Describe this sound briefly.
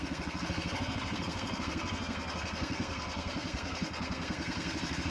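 Small single-cylinder Ratna diesel engine in a roundtank-style motorcycle, running steadily with a fast, even chugging beat.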